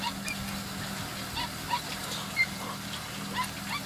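Steyr Kompakt 4065 tractor engine running steadily as it pulls a rotary hay rake through cut grass. Many short, irregular high chirps or squeaks sound over the engine.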